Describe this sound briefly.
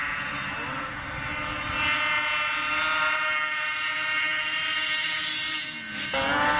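Snowmobile engines revving hard as racing sleds launch up the hill.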